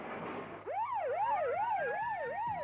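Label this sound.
siren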